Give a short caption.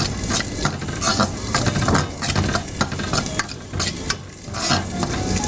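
Spatula stirring and scraping dry-roasted gram flour around a brass kadai on the stove, a continuous run of irregular scrapes against the pan.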